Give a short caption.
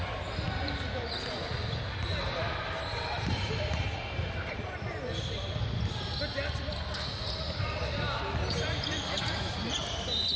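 A basketball bouncing on a hardwood gym floor amid indistinct chatter from players and spectators, echoing in a large gym.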